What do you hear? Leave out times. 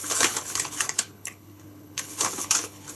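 Brown paper bag crinkling and rustling as it is handled and opened.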